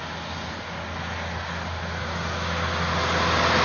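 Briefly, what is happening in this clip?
Kenworth prime mover approaching along a motorway.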